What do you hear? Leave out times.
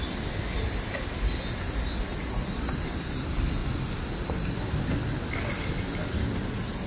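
Steady high shrilling of insects over a low rumble of city traffic, with a few faint clicks.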